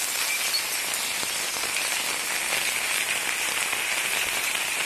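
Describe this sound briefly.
Steady rain falling.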